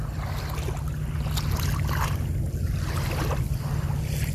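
Sea water lapping and splashing, with a steady low rumble underneath and a few soft swells of water noise.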